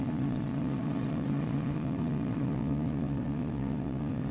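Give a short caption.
Mercury 30 hp ELHPT tiller outboard running steadily at high throttle, the inflatable boat up on plane at about 33 km/h.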